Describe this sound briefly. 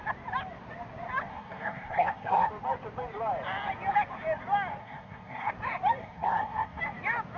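A busload of passengers laughing and talking over one another, many voices at once, without a pause, over a steady low rumble, with the thin, muffled sound of an old cassette recording.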